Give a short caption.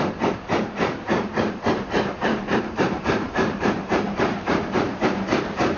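Midland 4F 0-6-0 steam locomotive working hard with a train.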